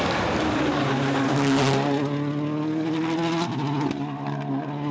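Rally car engine at high revs as the car comes by at speed, loudest about one and a half seconds in as it passes. It then pulls away with its note climbing, broken by a gear change about three and a half seconds in.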